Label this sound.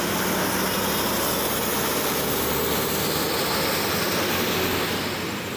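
bus engine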